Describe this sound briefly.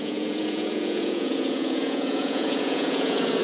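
Radio-controlled M41 Walker Bulldog model tank running on grass: a steady mechanical hum with whirring from its electric drive motors and gearboxes, rising in about six louder bursts as it drives and turns.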